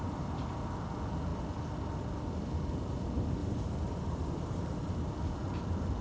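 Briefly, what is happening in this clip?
Spinning reel being cranked to bring in a hooked catfish, its gears ticking.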